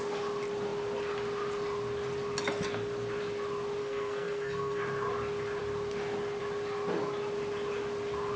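A steady, unchanging tone, like a hum or whine of one pitch, with a couple of faint clicks, one a little after two seconds in and another near seven seconds in.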